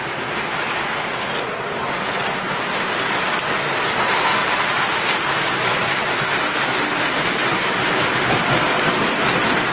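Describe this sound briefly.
Windup tinplate O-gauge train, a Marx #21 diesel locomotive pulling a long string of tin cars, running on O27 track.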